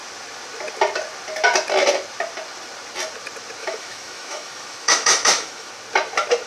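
Metal can knocking and scraping against the rim of a cooking pot as canned tomatoes are emptied into a meat sauce, with a cluster of three sharp knocks about five seconds in.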